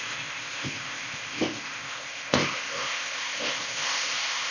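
Ground seed chutney with garlic and chillies frying in oil in a pan: a steady sizzle, with a spatula knocking against the pan twice, about one and a half and two and a half seconds in, the sizzle a little louder after the second knock.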